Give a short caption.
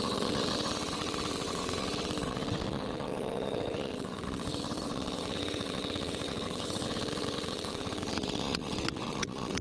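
Two-stroke chainsaw running steadily under load while cutting.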